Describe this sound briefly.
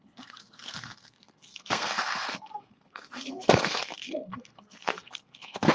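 Plastic wrapping on a box of trading cards crinkling and tearing in irregular bursts as the box is unwrapped.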